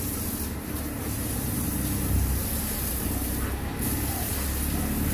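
Water from a garden hose spraying onto wet paving tiles, a steady hiss, over a steady low rumble.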